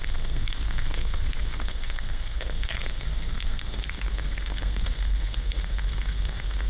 Nationale Park Hoge Veluwe, Netherlands - Deelensewas underwater
2 Hydrophones. water stuff (?) and helicopter.
Ede, Gelderland, Nederland, 26 May 2020